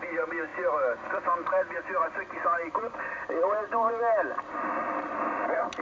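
A voice received on a Yaesu HF transceiver in single-sideband on the 40-metre band, heard through the radio's speaker: narrow and thin-sounding, with nothing above the upper speech range, and the words not clearly made out.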